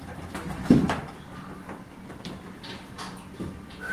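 One short low thump about a second in, with a few faint knocks around it and a steady low hum, from a man doing sit-to-stand squats off a high chair while holding wall bars.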